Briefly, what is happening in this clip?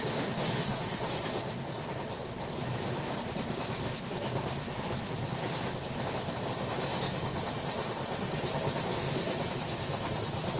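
LHB passenger coach running at speed, heard through its open door: a steady rush and rumble of wheels on rail with clickety-clack over rail joints and the repeated beat of flat wheels.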